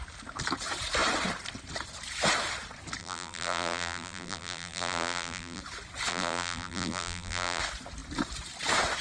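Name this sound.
water splashing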